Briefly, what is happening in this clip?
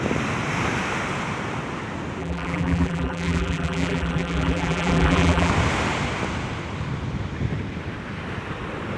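Surf breaking on a sandy beach.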